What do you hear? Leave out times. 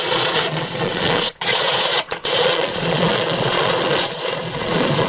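Dirty water draining fast through a large industrial drain in a plastic tub, a steady rushing, with a stiff scrub brush swishing through the water and scraping the tub's sides. The rushing breaks off briefly a few times.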